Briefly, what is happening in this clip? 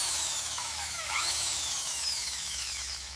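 Corded electric drill driving a wire cup brush against an aluminium engine cylinder, its motor whining over a harsh scrubbing noise.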